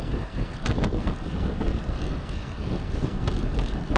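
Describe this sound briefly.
Wind rushing over the microphone of a bicycle-mounted camera at race speed: a loud, steady low rumble with a few scattered sharp clicks.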